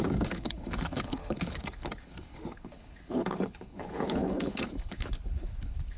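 Knocks, clatter and scraping of hands and gear against a plastic fishing kayak's hull close to the mounted camera, in irregular bursts.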